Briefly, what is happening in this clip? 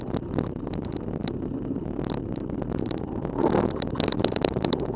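Rocky Mountain Element 930 mountain bike rolling down a rough dirt singletrack, heard through a camera strapped to the bike: a steady rumble of tyres and frame with frequent sharp rattles and knocks over bumps.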